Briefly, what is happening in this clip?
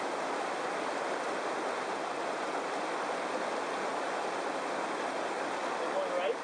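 Whitewater river rapids rushing over rocks.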